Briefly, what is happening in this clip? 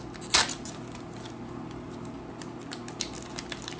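Foil Pokémon booster pack wrappers crinkling and trading cards being handled: scattered short rustles.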